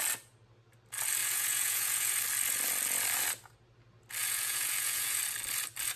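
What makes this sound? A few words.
impact driver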